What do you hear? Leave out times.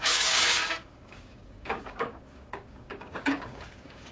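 Cordless drill driving an M8 tap to cut threads in holes in an aluminium extrusion profile. The motor whines in a string of short stop-start bursts.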